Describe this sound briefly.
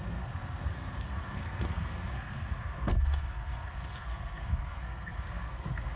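Two car doors of a 2018 Kia Sorento shutting with loud thumps.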